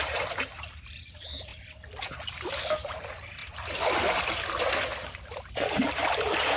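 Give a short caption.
Shallow water splashing and swishing as someone wades through it, pushing a metal pot along and plunging a bare hand into the water, in repeated bursts with short quieter pauses.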